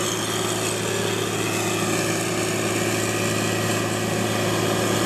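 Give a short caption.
Dresser 850 motor grader's diesel engine running steadily under load as its blade pushes and spreads clay.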